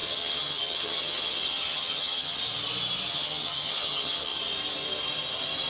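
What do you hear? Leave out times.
Cheerson CX-33S tricopter, a six-motor drone with upper and lower motors on each arm, hovering steadily. Its small motors and propellers make a continuous high whine, and their pitches drift slightly as it holds position.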